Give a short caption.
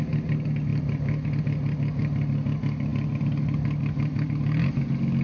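Cobra-style roadster's engine idling steadily through its side exhaust.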